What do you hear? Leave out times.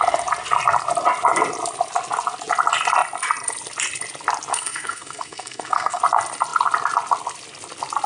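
Thick spaghetti meat sauce simmering in a pot, its bubbles bursting in faint, irregular plops that come in clusters.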